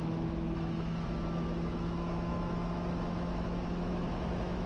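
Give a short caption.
Race car engine heard from inside the cockpit, running hard on track.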